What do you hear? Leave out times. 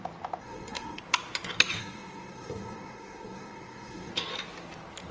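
Plastic housing of a battery-powered dummy dome security camera being handled and fitted together: irregular sharp clicks and taps, with a few louder snaps spread through.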